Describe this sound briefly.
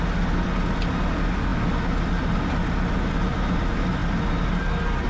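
New Holland 4030 tractor's diesel engine running steadily under load, heard from inside the cab, with only slight shifts in engine pitch.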